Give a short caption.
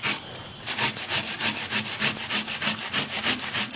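Raw green banana being grated on a stainless-steel box grater: rapid back-and-forth rasping strokes, broken by a few short pauses.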